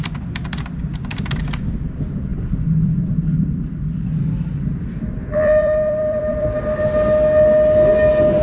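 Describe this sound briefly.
Tatra T3 trams running: one passes close with a whine from its running gear.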